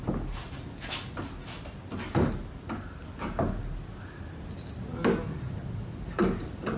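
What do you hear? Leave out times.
Claw hammer knocking on and prying at a wooden Euro pallet board to pull out protruding nails: about ten sharp, irregularly spaced knocks.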